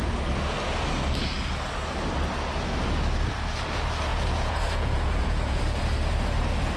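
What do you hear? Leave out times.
City street traffic: a steady low rumble of passing road vehicles, with a few short high hisses or squeaks over it.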